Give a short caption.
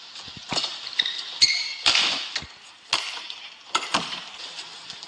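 Badminton rally.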